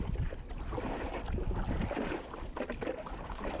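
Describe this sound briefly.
Double-bladed paddle dipping and splashing into seawater stroke after stroke from a paddleboard, with water slapping and trickling around the board. Wind buffets the microphone in an uneven rumble.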